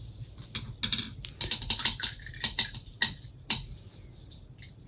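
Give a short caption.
Scattered light clicks and taps of small painting tools and pots being handled on a hobby desk.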